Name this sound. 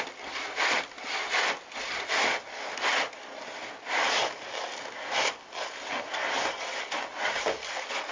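snow shovel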